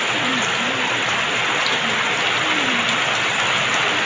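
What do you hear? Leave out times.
Heavy rain falling steadily in a dense, even hiss, pattering on corrugated metal sheeting.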